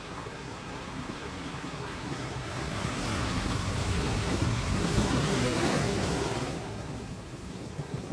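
Rushing sound of surf: a single swell of noise that builds for a few seconds, is loudest around the middle, and ebbs away.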